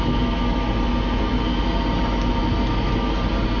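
Steady mechanical hum and rumble, even throughout, with a constant low drone.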